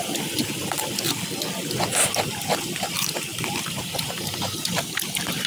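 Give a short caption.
Close-up eating noises: wet chewing and lip-smacking, with many short crisp clicks from bites of a raw green vegetable.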